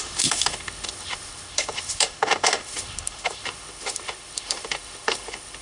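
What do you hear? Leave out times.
Socket ratchet wrench clicking in quick runs as bolts are tightened on a push lawn mower, with some clatter of tool handling.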